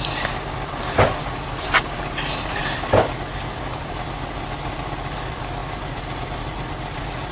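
A steady low hum with a few sharp knocks. The loudest knocks come about a second in and again about three seconds in, with lighter clicks near the start and toward the end.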